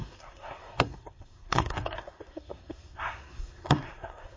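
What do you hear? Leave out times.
Chickens clucking.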